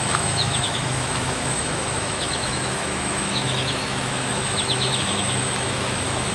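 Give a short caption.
Summer garden ambience.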